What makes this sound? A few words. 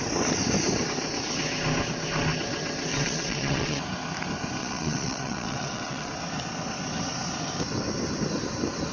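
excavator engine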